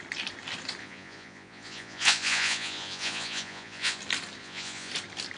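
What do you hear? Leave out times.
Vinyl record jackets and sleeves being handled: light rustling and scraping of card and paper as records are moved and shuffled through a stack by hand.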